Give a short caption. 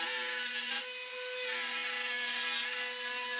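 Table-mounted router running steadily with a constant whine while its bit cuts along the edge of a curved wooden board fed past the fence, the cutting noise rising and falling as the wood moves.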